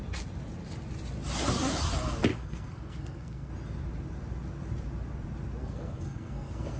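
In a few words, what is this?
alligator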